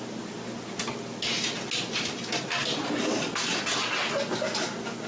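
A cat climbing wooden kitchen drawers and pulling one open: faint, irregular clicks, knocks and rattles of claws and drawer, starting about a second in.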